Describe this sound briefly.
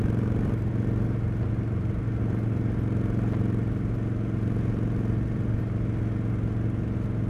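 Harley-Davidson Street Bob 114's Milwaukee-Eight 114 V-twin running through Cobra Neighbor Hater slip-on mufflers at a steady cruise, engine pitch holding level.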